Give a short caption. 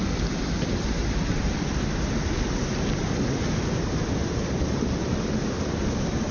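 Steady rushing noise of wind buffeting the microphone over a small stream running through rocks.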